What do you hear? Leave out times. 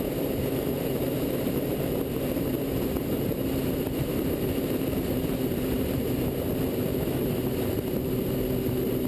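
Honda CBR900RR Fireblade's inline-four engine running at a steady road speed under heavy wind rush over a helmet-mounted camera.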